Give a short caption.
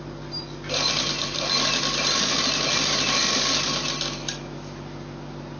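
Sewing machine stitching a fabric strip in three runs.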